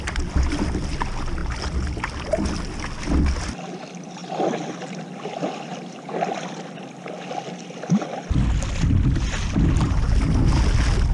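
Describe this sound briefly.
Kayak paddle strokes splashing through choppy sea water.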